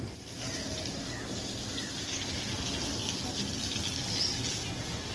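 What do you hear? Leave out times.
Water spraying from a hose onto freshly cast concrete, a steady splashing hiss, as the new basement slab and pillars are watered to cure them.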